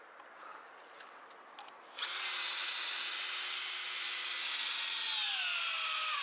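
Cordless drill/driver driving a long screw through a wooden step board into a tree trunk. The motor starts about two seconds in with a steady whine, then slows with a falling pitch as the screw draws in, and stops near the end.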